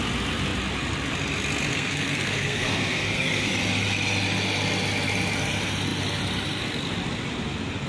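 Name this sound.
car engine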